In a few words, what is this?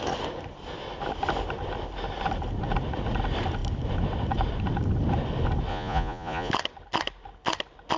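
airsoft rifle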